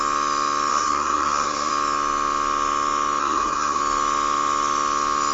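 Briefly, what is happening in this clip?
Small airbrush compressor running with a steady hum, under the hiss of a gravity-feed airbrush spraying a fine mist of paint.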